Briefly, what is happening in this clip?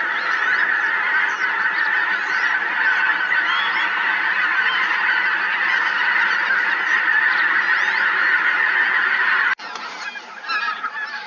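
A large flock of geese calling in a dense, continuous chorus of overlapping honks.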